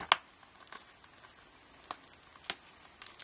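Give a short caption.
Plastic shrink wrap being slit with a knife and peeled off a Blu-ray case: scattered crinkles and clicks.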